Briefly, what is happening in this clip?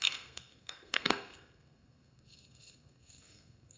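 Small plastic containers of slime toppings handled by hand: scattered clicks and taps of the plastic and lids, with short rattles and rustles of the beads and sprinkles inside.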